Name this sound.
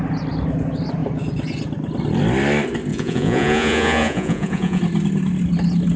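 quad bike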